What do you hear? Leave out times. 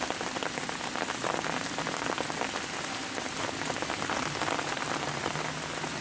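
Steady rain falling on leaves and undergrowth, with many single drops standing out as sharp ticks.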